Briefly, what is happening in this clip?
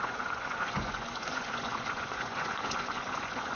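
Braised pork belly bubbling at a simmer in an enamelled cast-iron Dutch oven, a steady crackling bubbling.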